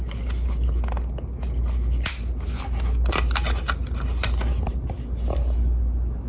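Handling noise from a Panasonic SX56 cassette Walkman: its plastic battery door and cassette lid are worked by hand, giving light rustling and a few sharp clicks between about two and four and a half seconds in.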